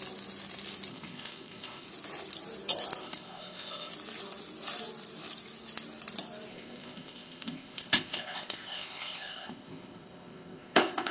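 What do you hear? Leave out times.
Bread omelette sizzling as it fries in a steel wok, with a steel spatula scraping and clinking against the pan now and then.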